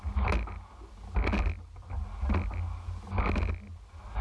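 Rowing eight under way, close up at the rigger: oars knocking in their oarlocks about once a second with the stroke, over a steady low rumble of wind and water on the microphone.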